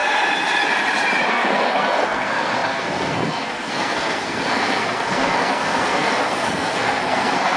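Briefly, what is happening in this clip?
A locomotive-hauled train of passenger coaches passing close by at speed.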